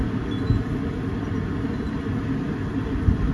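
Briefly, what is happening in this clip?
Wind chimes tinkling.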